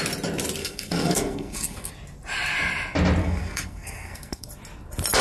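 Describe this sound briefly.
Scattered knocks and thuds.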